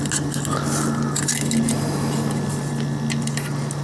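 Scattered light plastic clicks and taps from fingers handling and prying at the plastic housing halves of a Wi-Fi range extender, over a faint steady low hum.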